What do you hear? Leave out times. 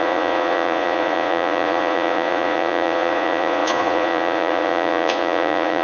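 Warner & Swasey #3 ram-type turret lathe running with a steady hum of several fixed tones. Sharp clicks and clunks from its handles and turret as the ram is worked by the capstan handwheel.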